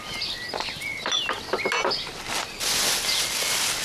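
Cast-iron camp oven cooking over a campfire: a few light metal clinks and short squeaks in the first two seconds, then a steady hiss from about three seconds in as the pot steams.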